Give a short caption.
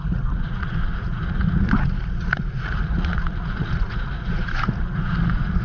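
Strong wind rumbling on an action camera's microphone.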